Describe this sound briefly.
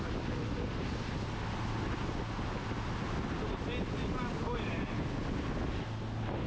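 A motorboat under way: a steady engine hum with wind buffeting the microphone and water noise from the hull.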